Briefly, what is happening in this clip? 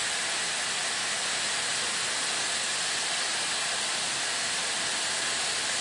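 Peppercorn A1 Pacific steam locomotive 60163 Tornado standing with steam escaping in a steady, loud hiss.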